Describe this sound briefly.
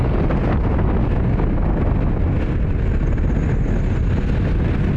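Steady wind rush on the microphone and road noise from a motorcycle riding along a wet street.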